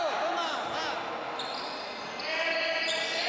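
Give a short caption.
A basketball bouncing on a sports-hall floor during play, with voices calling out and echoing around the large hall.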